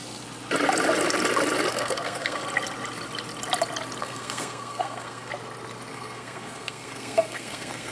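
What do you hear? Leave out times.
Whirlpool side-by-side refrigerator's door water dispenser running a stream into a glass cup, flushing a newly installed water filter.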